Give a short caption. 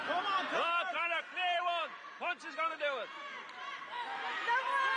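Supporters shouting encouragement, several voices calling out short, repeated shouts in quick runs over a background of crowd noise.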